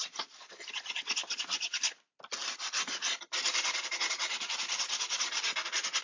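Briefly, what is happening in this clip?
Sandpaper rubbed by hand along the freshly cut edge of a mirror glass tile in quick back-and-forth strokes, smoothing off a sharp point left by the cut.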